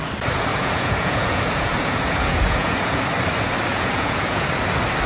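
Water of a mountain stream cascading down stepped concrete weirs: a steady rushing hiss that becomes louder about half a second in.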